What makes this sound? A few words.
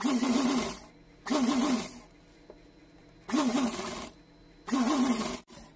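sewing machine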